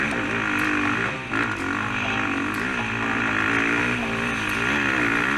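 Motocross bike engine being ridden hard, its pitch rising and falling again and again as the throttle is opened and closed.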